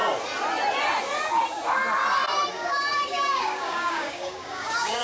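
A crowd of children talking and calling out all at once, many high voices overlapping into loud chatter.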